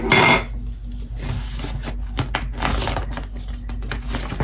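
Paper rustling and crinkling as a folded card is handled and opened, with one sharper, louder crackle about a third of a second in, then light scattered rustles.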